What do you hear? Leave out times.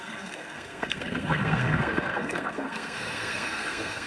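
Scuba diver breathing through a regulator, heard underwater.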